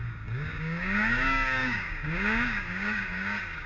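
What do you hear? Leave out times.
Polaris Pro RMK Assault snowmobile's two-stroke engine running low and steady.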